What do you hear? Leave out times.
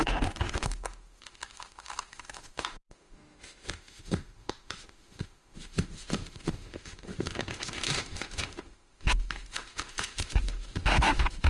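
Folded-paper dragon puppets rustled and crinkled right against a microphone, in irregular bursts of crackling with many sharp paper clicks.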